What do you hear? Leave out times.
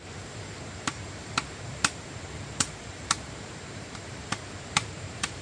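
Machete working bamboo: scraping and rubbing in short spells.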